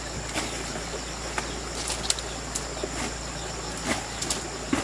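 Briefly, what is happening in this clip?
Steady high-pitched insect chorus.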